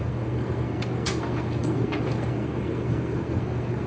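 A steady low hum with a few faint, sharp clicks scattered through it.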